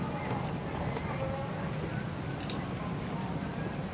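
Long-tailed macaques giving faint short calls over a steady low murmur, with a few soft clicks.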